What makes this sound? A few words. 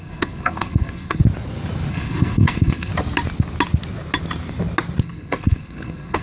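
knife chopping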